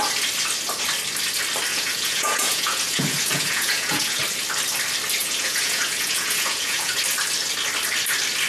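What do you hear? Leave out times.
Breaded chicken deep-frying in a pot of oil.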